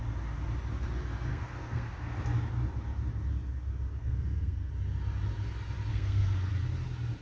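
A low, steady rumble that swells and fades and drops away shortly before the end. Over it lies a faint scraping of a palette knife working through thick wet acrylic paint.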